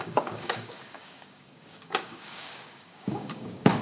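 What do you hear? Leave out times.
A vinyl LP being handled and set down on a turntable's platter: a few light knocks and clicks with soft rubbing between them.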